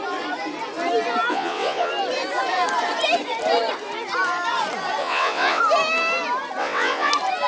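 A group of young children chattering over one another, many high-pitched voices at once with no single clear talker.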